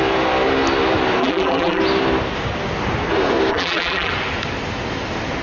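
A steady pitched engine drone lasts about two and a half seconds and fades. A shorter drone and a hiss follow a little later.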